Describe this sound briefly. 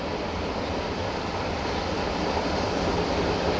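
LDH1250 diesel-hydraulic shunting locomotive approaching and passing.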